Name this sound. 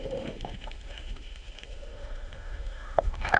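scuba bubbles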